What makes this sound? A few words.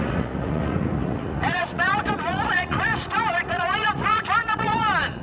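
motorcycle engine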